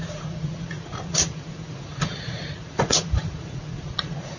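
Push-buttons of an RGK PR-3A laser level clicked a few times, two sharp clicks about a second and a half apart with fainter ticks between. The unit gives no response: the laser level is dead after being fed too high a voltage.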